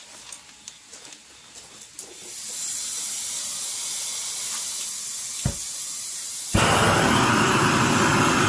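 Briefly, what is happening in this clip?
Long-handled gas torch fed from a gas cylinder.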